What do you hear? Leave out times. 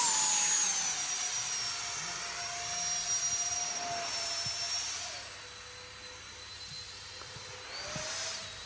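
Electric ducted fan of a scratch-built RC jet whining at high pitch.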